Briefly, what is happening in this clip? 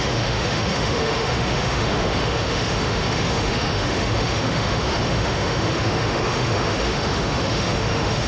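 Freight cars of a CSX freight train rolling past over an elevated steel viaduct, a steady loud rumble and clatter of wheels on rail.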